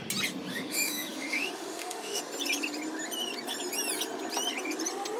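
Short, high-pitched squeaky chirps, repeated irregularly.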